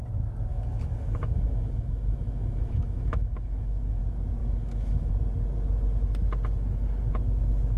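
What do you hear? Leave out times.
Mercedes-Maybach S-Class sedan reversing out of a garage bay and past close by, a low engine rumble that grows steadily louder as it nears, with a few light ticks scattered through it.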